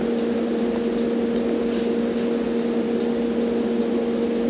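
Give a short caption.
A steady hum on two pitches over a faint even hiss: room tone with no speech.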